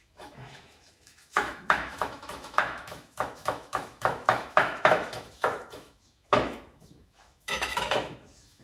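Knife chopping spring onions on a wooden cutting board: a steady run of quick chops, about three a second, then a louder knock and a short clatter near the end.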